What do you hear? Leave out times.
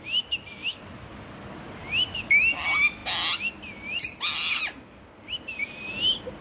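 Pet parrots, a sun conure and a green parakeet, calling.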